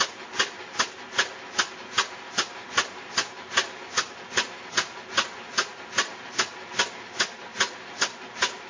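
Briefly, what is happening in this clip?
Class 2 free piston engine running on compressed air.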